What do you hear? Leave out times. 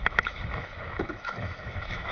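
Kayak paddle strokes on calm sea: water swishing and dripping off the paddle blades.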